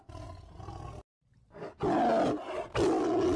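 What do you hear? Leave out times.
Lion roaring: each bout opens with one loud roar and trails off in a run of shorter, weaker calls.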